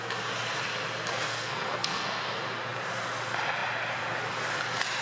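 Ice hockey in play: skates scraping and carving the ice over a steady low hum, with a few sharp clicks of sticks on the puck, one about one and a half seconds in and another near the end.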